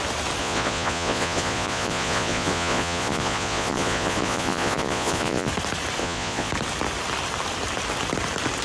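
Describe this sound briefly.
Steady rain falling.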